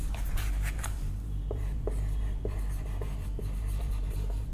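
Marker pen squeaking and tapping in short strokes on a whiteboard as a word is written, over a steady low hum.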